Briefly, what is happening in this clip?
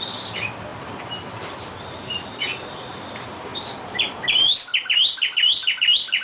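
Northern cardinal singing.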